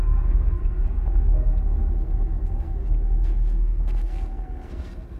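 A deep, steady low rumble with faint wavering tones above it, fading down near the end.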